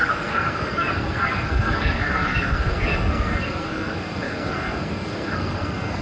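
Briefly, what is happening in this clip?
Birds calling outdoors: a long series of short, evenly repeated calls.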